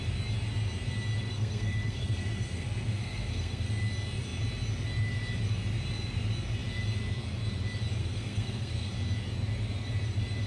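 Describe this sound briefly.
Steady machine drone with a low hum and a constant high whine, unchanging throughout.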